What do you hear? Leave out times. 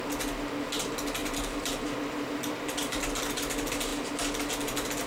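Computer keyboard typing in quick uneven runs of keystrokes, faint, over a low steady hum.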